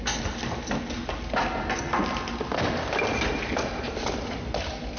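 Irregular knocks, thuds and clatters, several in quick clusters, from people moving about and handling things among rubble, over a steady low rumble.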